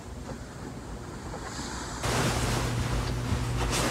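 Clothing rustling as a white faux fur coat is handled and put on, faint at first and louder from about two seconds in.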